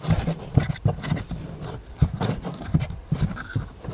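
Fingers rubbing and scratching on the felt-covered plastic trim cover under a car's glove box, with scattered small clicks and taps as its fastening clips are worked loose.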